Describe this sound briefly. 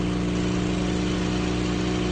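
Sawmill engine running at a steady speed, with no revving or change in load.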